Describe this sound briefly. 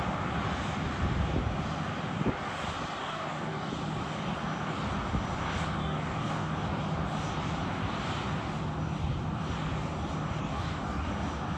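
Boeing 737-800 airliner's CFM56-7B turbofan engines running steadily on the runway before takeoff, a loud, even jet noise with a faint low hum.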